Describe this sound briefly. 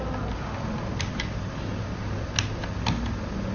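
Computer keyboard keystrokes: about seven or eight separate key clicks at a slow, uneven pace as a word is typed, over a low steady hum.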